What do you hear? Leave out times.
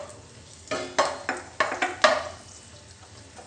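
Cashews frying in shallow oil in a nonstick pan with a faint sizzle.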